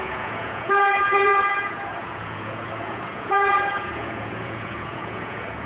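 A horn sounds twice over a steady background hum: first a double honk about a second long, then a single short honk near the middle.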